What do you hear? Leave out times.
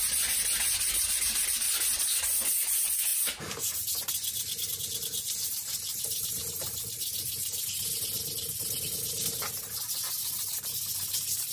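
Sandpaper rubbed by hand along the willow blade of a cricket bat in fast back-and-forth strokes, a dense scraping hiss.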